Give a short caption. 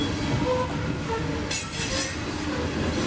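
Loaded coal hopper cars of a CSX freight train rolling past on steel wheels: a steady rumble with repeated clacks as the wheels cross rail joints.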